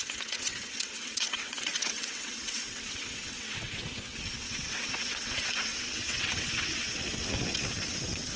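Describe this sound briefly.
Mountain bike rolling downhill on a dirt trail: tyres crunching over dirt and small stones, with sharp clicks and rattles from the bike.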